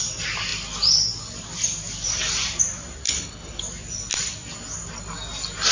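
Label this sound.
insects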